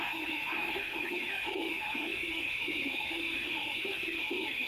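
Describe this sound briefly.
Sugar-and-butter syrup boiling hard in a small non-stick pan: a steady hiss with irregular bubbling pops, a syrup thickening toward the bead stage.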